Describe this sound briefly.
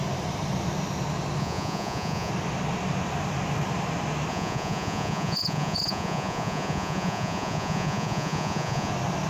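Steady low rumble of jet airliners taxiing, heard through the terminal glass.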